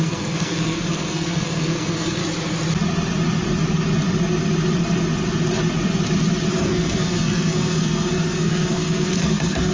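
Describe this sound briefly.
A steady mechanical hum from a small motor running, with a few brief clicks and clatters over it.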